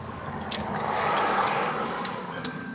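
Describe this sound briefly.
A 12 mm ratchet wrench clicking in scattered ticks as the new glow plugs are tightened down in the diesel's cylinder head.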